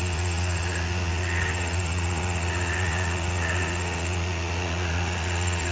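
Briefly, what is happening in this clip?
Crickets and other insects trilling steadily, a fast high pulsing trill over a softer chorus, with a few faint chirps. Beneath them, and louder, runs a steady low mechanical hum.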